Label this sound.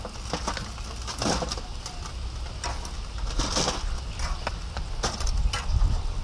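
grill tongs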